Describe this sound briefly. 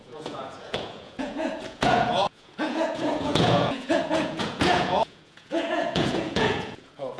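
Gloved punches landing on focus mitts in quick, irregular combinations: sharp smacks, often two or three close together, with voices between the strikes.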